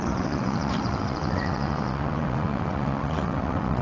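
Steady outdoor background rumble, with a faint, high, rapidly pulsing trill lasting about two seconds in the first half.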